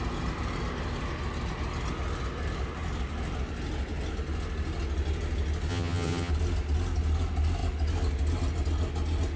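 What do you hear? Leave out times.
Heavily modified, 1000-horsepower 2012 Cadillac CTS-V's supercharged 6.2-litre V8 idling steadily with a low rumble.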